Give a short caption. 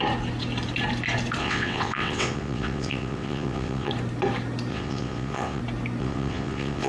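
Silicone spatula stirring melted butter and grated parmesan in a stainless steel skillet.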